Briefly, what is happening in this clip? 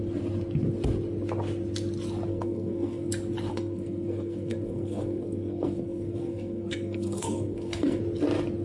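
Close-miked crisp crunching and chewing of raw apple slices, with many sharp bites at irregular intervals. A steady low hum runs underneath.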